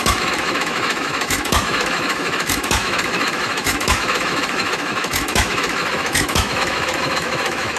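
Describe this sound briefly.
1923 Fairbanks Morse 1½ hp hit-and-miss engine running with no load.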